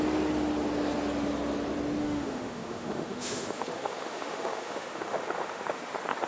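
Road traffic heard from a moving car: a steady vehicle engine hum with a low rumble fades out about two and a half seconds in. A short high hiss follows about a second later, then irregular crackling ticks that grow denser toward the end.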